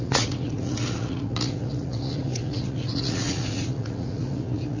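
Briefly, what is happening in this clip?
Soft rustling and scraping as a leather lace is pulled and worked through a small leather piece by hand.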